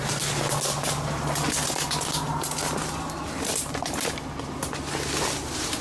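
Footsteps crunching through dry leaf litter and twigs, with irregular sharp cracks and snaps and the rustle of brushed-aside branches.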